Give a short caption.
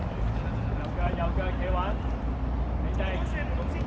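Young footballers' shouts, brief and scattered, over a steady low rumble.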